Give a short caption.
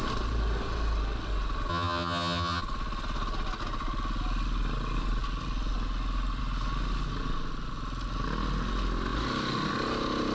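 Husqvarna FE450 single-cylinder four-stroke dirt bike engine running under way, revving up and easing off several times as the throttle and gears change, with wind buffeting the microphone.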